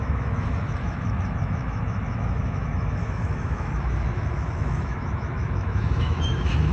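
City street traffic with a steady low rumble, a vehicle growing louder near the end, and a faint, rapid high-pitched chirping pulsing throughout.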